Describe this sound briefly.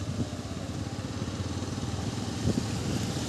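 Motorcycle running at riding speed along a wet, flooded street: a steady low engine and road rumble with an even hiss of tyres on the wet road.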